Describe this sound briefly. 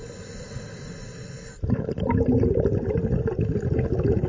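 A scuba diver breathing through a regulator underwater.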